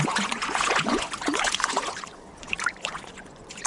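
Irregular splashing at the river's surface from a small hooked rainbow trout being played in, heaviest in the first two seconds, over the steady rush of flowing river water.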